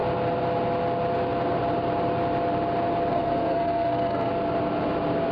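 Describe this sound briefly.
Ride noise of a New Flyer D40LFR transit bus with a Cummins ISL diesel engine and Allison B400R six-speed automatic: steady engine and road noise.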